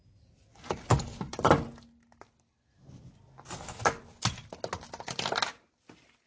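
Car tyre crushing a glitter-coated clay object filled with coins: cracks and crunches in two bunches, the first about half a second in and the second from about two and a half seconds in.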